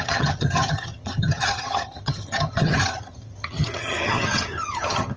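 Handling noises: several knocks and clatters, then rustling as a paper lot is pulled out and unfolded about three and a half seconds in.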